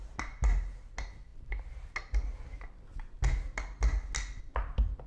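Wooden rolling pin rolling dough out on a wooden pastry board: a run of sharp, irregular clicks and knocks, about two or three a second, as the pin rolls and bumps the board.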